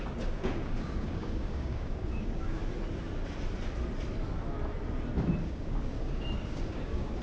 Berlin, Friedrichstr., bookstore - christman bookstore 2015
Berlin, Germany, 23 December 2015, ~17:00